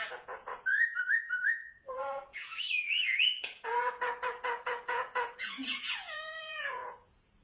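Myna calling in a quick run of varied sounds: rapid clicking trills, three short rising whistles, a warbling phrase, then a stretch of evenly repeated pulses over a steady pair of tones and a few falling sweeps. This is phone-like sound imitated by the bird, ringtone mimicry. The calling stops about six and a half seconds in.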